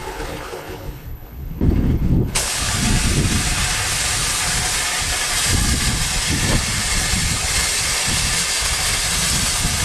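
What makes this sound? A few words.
cutting torch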